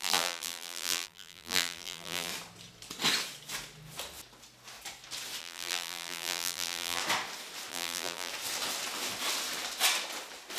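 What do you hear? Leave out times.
Building work on a stud wall: tools and materials knocking irregularly, with scraping and rubbing in between.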